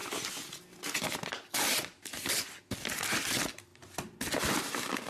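Manila paper envelopes being handled and opened: paper rustling and crinkling in a run of short bursts, the loudest about one and a half seconds in.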